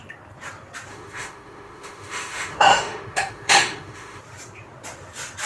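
Aluminium saucepan clanking as it is handled and set down: faint taps, then a sharp ringing clank about two and a half seconds in, a small knock, a second loud clank, and a few light taps after.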